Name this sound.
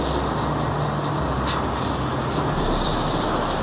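vehicle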